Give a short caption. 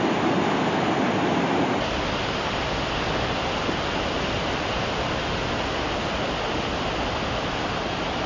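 Steady rushing of a fast whitewater river.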